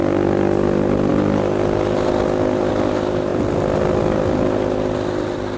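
Kawasaki Bajaj Rouser RS200's single-cylinder 200 cc engine running steadily through an SC Project exhaust with its silencer removed, giving a loud open-pipe exhaust note.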